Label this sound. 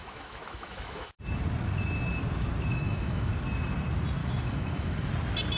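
road traffic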